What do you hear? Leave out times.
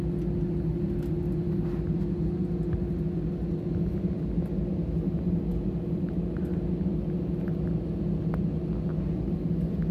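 Airliner's jet engines at taxi power, heard inside the cabin: a steady low drone with an unchanging hum, the engines not yet spooled up for the take-off roll.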